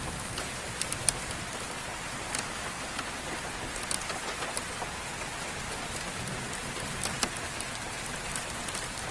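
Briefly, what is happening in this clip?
Steady rain falling on an attic skylight's glass pane, with individual drops ticking sharply against it. Low rumbles of distant thunder come and go underneath.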